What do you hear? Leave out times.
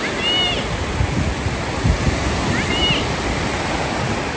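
Ocean surf washing in the shallows, a steady rush of breaking waves.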